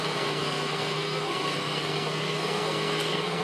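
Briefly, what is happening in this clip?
Off-road 4x4 engine running under load, its pitch rising and falling repeatedly with the throttle.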